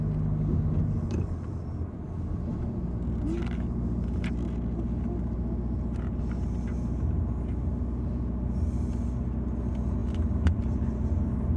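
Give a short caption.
Road and engine noise heard inside a moving car's cabin: a steady low hum with a wash of tyre noise.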